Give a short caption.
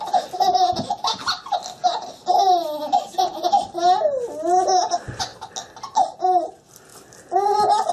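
Baby laughing in repeated high-pitched bursts.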